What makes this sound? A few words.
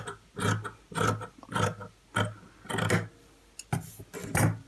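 scissors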